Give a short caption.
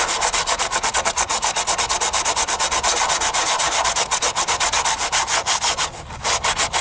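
80-grit sandpaper disc rubbed by hand over a fibreglass bumper's gel coat in quick, even back-and-forth strokes, knocking down a rough high spot.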